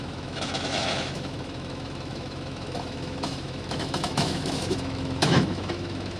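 Sonalika DI-740 tractor's diesel engine running steadily while the tractor sits stuck in deep mud. A brief hiss comes about half a second in, and a sharp knock about five seconds in.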